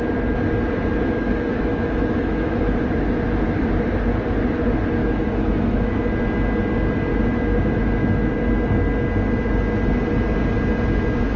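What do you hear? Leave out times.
Crane's diesel engine running steadily at working speed while it lowers a load, with a steady high-pitched whine over the engine noise.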